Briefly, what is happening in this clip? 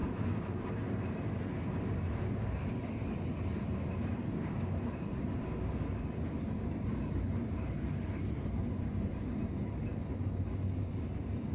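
Underground fortress train running through a tunnel, heard from aboard its open wagons: a loud, steady rumble and rattle of the wagons and wheels on the track.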